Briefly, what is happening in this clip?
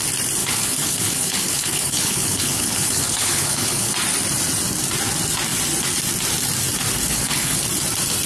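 Steady mechanical running noise from an automatic pallet stretch wrapping machine.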